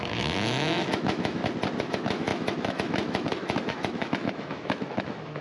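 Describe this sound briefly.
Drag-racing car engine revving hard with a rapid crackle of exhaust pops.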